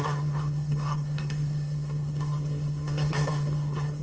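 A plastic VHS cassette and its box being handled: a few light clicks and scrapes over a steady low hum.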